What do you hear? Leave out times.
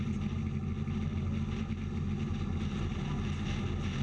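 Motorcycle engine running steadily at highway cruising speed, mixed with wind and road rush on the bike-mounted microphone.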